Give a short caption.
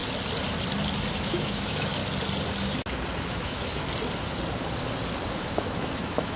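Steady splashing and trickling of water running into a small rock-edged garden pond.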